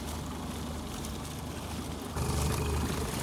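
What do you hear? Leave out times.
Evinrude E-TEC 50 two-stroke outboard motor running steadily with the boat under way, with water rushing past.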